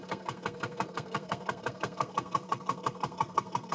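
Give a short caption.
Vintage kerosene tractor engine just after starting.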